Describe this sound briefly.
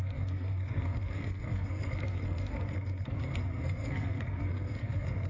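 Loud, steady low rumble of a bicycle ride on wet streets, picked up by a seat-post-mounted GoPro: road vibration and wind noise on the camera.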